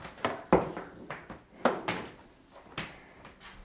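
A handful of light, separate knocks and clicks from an extension cord being handled and moved, about five in all with quiet between.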